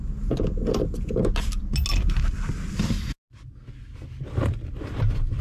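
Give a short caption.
Hand socket ratchet clicking in quick runs while loosening seat-mounting bolts, mixed with knocks of the tool against metal.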